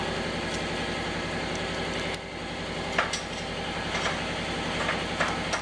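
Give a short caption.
Aluminum door-frame parts handled and fitted together at a corner, with scattered clicks and taps, over a steady machine hum.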